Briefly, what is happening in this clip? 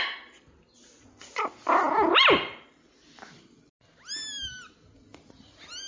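Pomeranian puppy barking with excitement.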